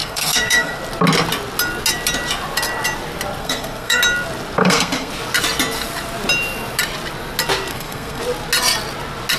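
Metal spatula clinking and scraping on a flat steel griddle, some strikes ringing briefly, over the faint sizzle of egg patties and ham frying. Two louder knocks come about a second in and about four and a half seconds in.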